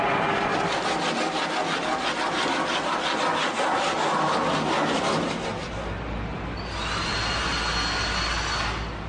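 Quick, rhythmic rubbing strokes of a hand tool worked against the epoxied plywood inside the hull. About six seconds in they give way to a cordless drill whirring for about two seconds as it runs into a wooden strip laid on plywood.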